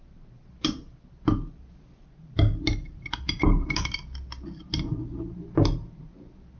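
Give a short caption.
Metal utensils clinking and tapping against a small glass cup as melted coating chocolate is stirred and chocolate truffle balls are dipped on a fork, in scattered clusters of sharp clicks.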